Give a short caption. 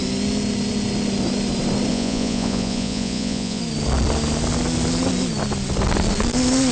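Quadcopter's brushless motors and propellers whining, heard from the onboard camera with wind rumbling on the microphone.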